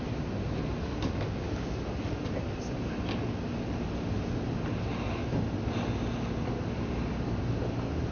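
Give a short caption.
Steady low rumbling noise with a faint steady hum under it, and a few light clicks.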